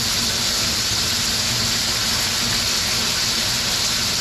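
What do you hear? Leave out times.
Chicken and carrots frying in oil in a pan, with wet, freshly washed broccoli added: a steady sizzling hiss.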